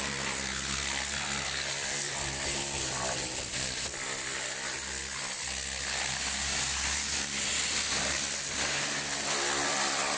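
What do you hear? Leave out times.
Electric pressure washer running, its pump motor humming under the hiss of the high-pressure jet spraying a tractor's engine and chassis.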